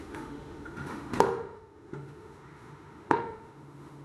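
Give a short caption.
A metal spoon scraping through thick, creamy chicken filling in an aluminium pot. Later the filling is scraped out into an aluminium baking tray.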